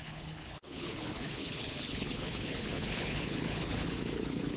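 Slow road traffic: engines of motorcycles, a bus and a truck running close by in a queue, a steady low rumble. It cuts out briefly just under a second in.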